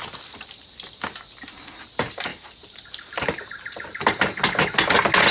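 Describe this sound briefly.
Car radiator core being bent and torn apart along a grinder cut, its thin metal fins and tubes crackling and crunching.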